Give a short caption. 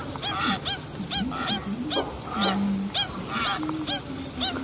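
A flock of waterbirds calling over one another: a steady run of short, repeated low honking calls mixed with many higher chirping whistles.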